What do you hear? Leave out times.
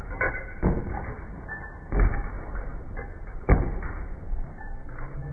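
Bare-fisted punches on a heavy punching bag.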